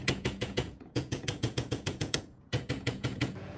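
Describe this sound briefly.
Metalwork on a steel tube frame: rapid hand-hammer taps on a steel mount.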